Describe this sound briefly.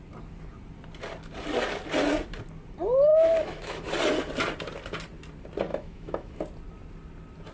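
Tabby cat crunching dry kibble from a ceramic bowl in repeated bursts.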